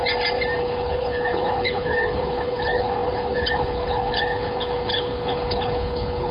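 Outdoor bush ambience: scattered short bird chirps and a soft, repeated call that swells and fades, over a steady hum.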